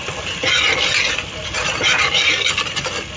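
A metal spoon stirring and scraping a thick tomato-onion masala with ground spices as it fries in oil in a pressure cooker, with sizzling and clicks of the spoon against the pot. The stirring picks up about half a second in.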